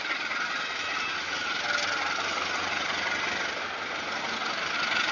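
Diesel-electric locomotive running as it approaches at the head of a passenger train: a steady engine rumble mixed with wheel-on-rail noise.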